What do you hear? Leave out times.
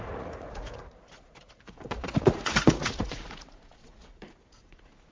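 Gunfire.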